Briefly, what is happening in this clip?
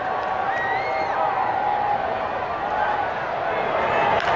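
Ballpark crowd chatter and calls.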